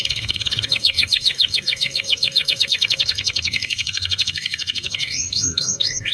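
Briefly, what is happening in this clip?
Domestic canary singing long rolling trills of very fast repeated notes, phrase after phrase.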